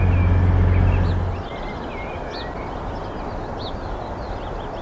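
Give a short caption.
Grand Central Class 180 Adelante diesel multiple unit standing with its engines idling.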